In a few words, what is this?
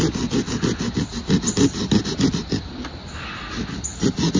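saw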